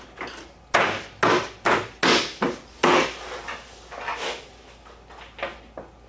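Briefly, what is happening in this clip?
Drop-and-lock laminate floor planks being fitted by hand: irregular sharp knocks and clicks as the planks are handled, set down and pressed into their locking joints.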